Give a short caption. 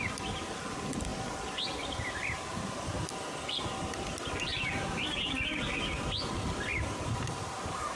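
A flock of red-whiskered bulbuls calling.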